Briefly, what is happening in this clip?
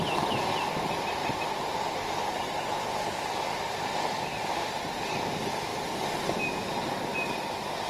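Ultimate Pyro Strange ground firework burning with a steady rushing hiss as it pours out smoke, slowly fading as it burns down.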